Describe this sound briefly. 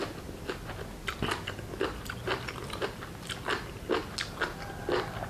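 Close-miked chewing: a man crunching mouthfuls of food, with many crisp, irregular bites and crunches.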